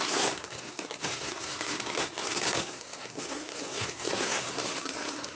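Plastic poly mailer bag crinkling and tearing as hands rip it open and pull the plastic apart, a continuous rustle broken by many sharp crackles.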